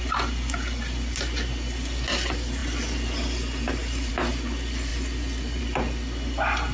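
A spoon stirring noodles and vegetables in a stainless steel pot of boiling water, with about five short knocks of the spoon against the pot over a steady low hum.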